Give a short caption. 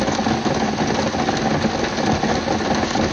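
Rain drumming steadily and densely on a car's roof and windshield, heard from inside the car.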